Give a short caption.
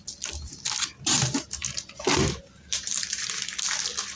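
Paper and plastic-sleeved prints rustling and crinkling as they are handled and packed into a cardboard box, with a few knocks of the box being moved.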